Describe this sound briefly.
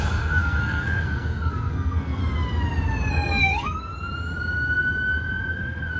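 Fire truck siren wailing in slow rising and falling sweeps.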